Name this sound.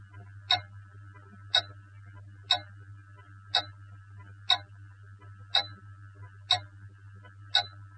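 saw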